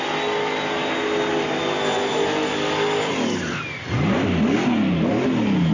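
Turbocharged Oldsmobile 442 G-body drag car's engine held at high revs through a burnout, then dropping off about three seconds in. The engine then revs up and down several times in quick succession.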